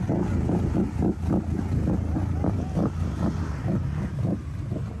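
Can-Am ATV engine revving hard while the quad churns through deep mud and water, with a heavy low rumble that pulses unevenly about three or four times a second.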